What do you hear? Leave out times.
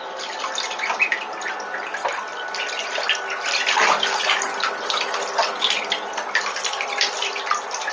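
Bathwater splashing and lapping as a group of Khaki Campbell ducklings swim and paddle in a bathtub, with many small sharp splashes scattered over a steady watery background.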